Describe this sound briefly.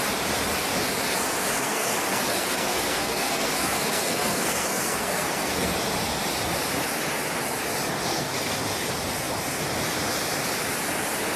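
High-pressure car-wash wand spraying detergent foam onto a car: a steady hiss of high-pressure spray.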